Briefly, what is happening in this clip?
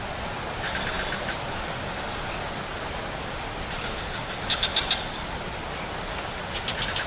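Insects in swampy grassland.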